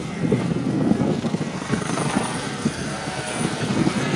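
Radio-controlled scale model helicopter flying overhead, a steady, rough rotor and engine noise with a faint thin high whine in the middle.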